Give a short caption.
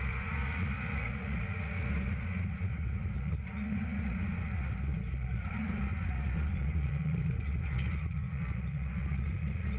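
Citroën Saxo VTS rally car's 1.6-litre four-cylinder engine running hard at high revs, heard from inside the cabin. Its pitch climbs and drops several times as it is worked through the gears.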